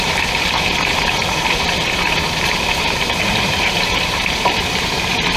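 Steak frying in a pan, a faint steady sizzle with fine crackle, and a couple of light clicks near the end.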